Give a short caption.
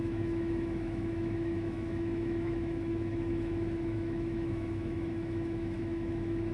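Diesel engine of a farm sprayer rig running steadily under load, heard from inside the closed cab: a constant low hum with a steady whine riding over it.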